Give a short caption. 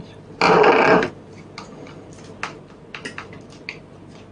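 Scattered small clicks and taps of tableware during a baby's spoon-fed meal.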